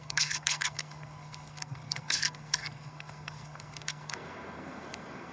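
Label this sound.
cable reel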